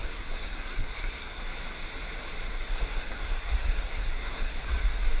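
Whitewater rushing through a boulder-choked river rapid: a steady, loud rush with a deep rumble underneath that surges and eases.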